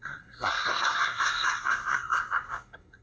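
A woman laughing: a run of quick, evenly spaced laughs starting about half a second in, then a short rising laugh near the end.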